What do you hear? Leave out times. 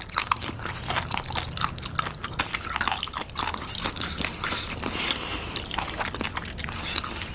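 Two people chewing thick slices of raw gizzard shad sashimi, close to the microphone.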